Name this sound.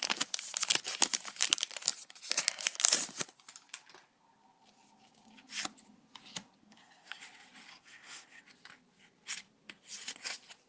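card pack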